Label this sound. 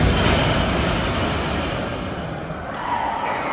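barbell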